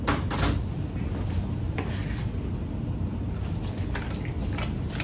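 Soft rustles and brushing strokes of hair being handled and smoothed on a mannequin head, about eight short strokes at irregular intervals over a low steady hum.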